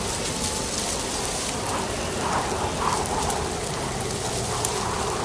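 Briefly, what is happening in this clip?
Steady hiss of falling water, like a waterfall or heavy rain.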